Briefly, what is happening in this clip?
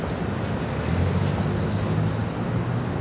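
Steady city traffic noise.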